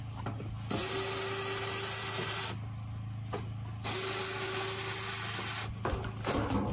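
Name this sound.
cordless drill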